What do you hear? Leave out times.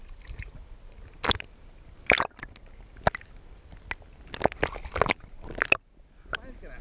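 Sea water sloshing and slapping against a GoPro held at the surface in choppy water.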